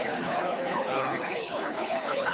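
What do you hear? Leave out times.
Many people talking at once in a busy room, overlapping voices of a crowd's chatter.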